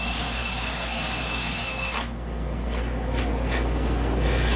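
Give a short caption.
Cordless drill running steadily at high speed, its motor giving a high whine as it drills into a small part held in locking pliers.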